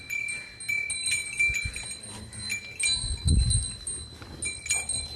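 Small metal bells tinkling and ringing, struck lightly again and again, with one low thud about three seconds in.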